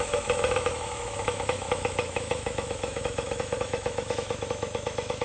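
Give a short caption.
Honda Dream D-type's single-cylinder two-stroke engine running.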